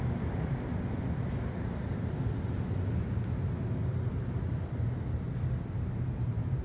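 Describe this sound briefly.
Steady low rumble and hiss of an MR-73 rubber-tyred metro train moving slowly away through the tunnel into the tail tracks, with no changes in pitch.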